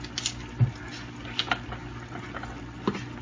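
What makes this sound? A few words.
simmering sauce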